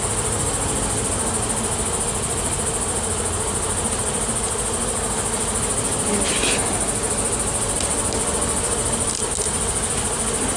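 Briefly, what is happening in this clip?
Honey bees buzzing steadily around an open hive.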